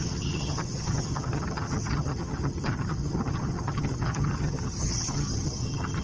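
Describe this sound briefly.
Wind rumbling over the microphone on a moving Bajaj Pulsar 220 motorcycle, a loud steady buffeting with the bike's single-cylinder engine and road noise beneath it.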